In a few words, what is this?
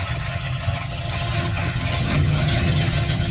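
car engine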